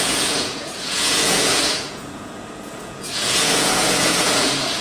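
Brother industrial sewing machine stitching in three short runs, each swelling up and falling away: one ending about half a second in, a shorter one just after, and a longer one past the middle. A weaker run follows near the end.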